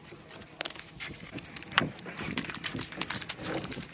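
Wire crab pot rattling and clinking while it is handled and emptied of blue crabs: a run of small clicks and knocks, with one sharper knock about one and a half seconds in.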